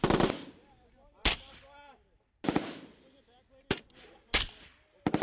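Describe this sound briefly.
Automatic weapon fire: two long machine-gun bursts of rapid, evenly spaced shots.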